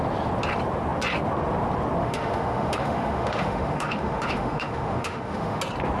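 Metal chopsticks clicking and tapping against a nonstick frying pan while stirring rice cakes: about a dozen irregular clicks, over a steady low rushing noise.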